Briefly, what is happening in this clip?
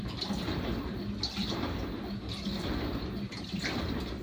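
LG WT7800 top-load washer on its tub-clean cycle.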